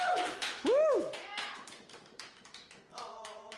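A small group of guests clapping and cheering, with a long high "woo" held through the first half-second and a short rising-and-falling whoop about half a second in; the clapping carries on more softly after that.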